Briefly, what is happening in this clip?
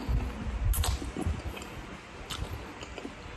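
Close-miked mouth sounds of a person eating spaghetti.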